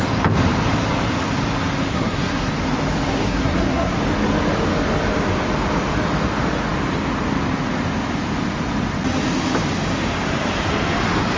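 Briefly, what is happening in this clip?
Diesel engine of a Daewoo crawler excavator running steadily under load as it digs soil, with a few short knocks.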